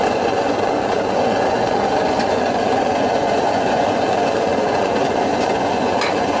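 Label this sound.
camping stove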